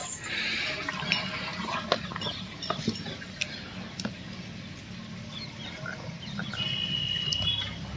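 Two zebu bulls sparring with horns locked: a short noisy rush near the start, then scattered sharp knocks and scuffs as they push against each other.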